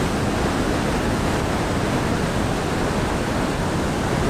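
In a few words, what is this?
rushing water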